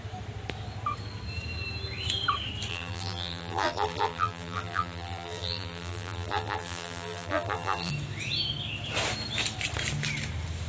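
Brown hens pecking at a slice of bread held out by hand, making short soft clucks. Several runs of quick, sharp taps from their beaks.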